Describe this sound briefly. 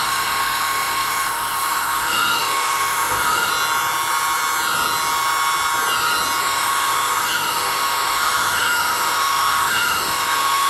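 Hair dryer running steadily with a motor whine and low hum, its airflow blowing wet acrylic paint outward across a canvas to open a bloom.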